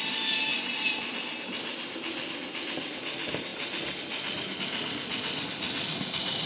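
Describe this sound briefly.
Model steam locomotive's DCC sound decoder playing steam exhaust chuffs through its small built-in speaker, mixed with the rolling rattle of the model wagons' wheels on the track as the train passes.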